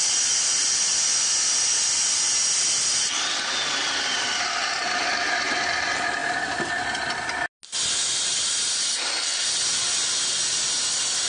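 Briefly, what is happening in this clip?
Handheld electric marble-cutting circular saw with a diamond blade grinding through the edge of a marble slab, water fed onto the cut, making a steady, loud, high hiss.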